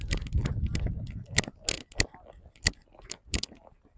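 A horse's metal tack jingling in an even rhythm of about one and a half clinks a second as the horse walks, after a low rumbling rustle in the first second and a half.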